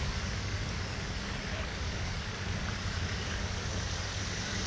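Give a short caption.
Outdoor background noise with faint, indistinct voices and a steady low rumble.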